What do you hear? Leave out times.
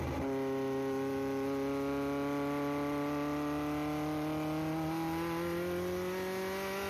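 Four-cylinder race car engine heard on board under hard acceleration, the revs climbing and falling through the lap.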